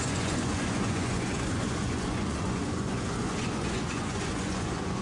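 A tram passing with road traffic on a wet street: a steady rumble with tyre hiss.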